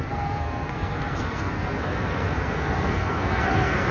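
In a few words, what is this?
vehicle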